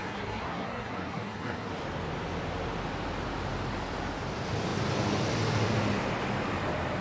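Steady road noise of a moving vehicle, tyre rush with a low engine hum, growing louder about four and a half seconds in before easing slightly.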